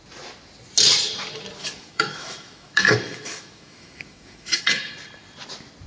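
Sharp metal-on-metal clanks with brief ringing from a steel sword handled on an anvil: four loud strikes at uneven intervals, between lighter clicks and taps.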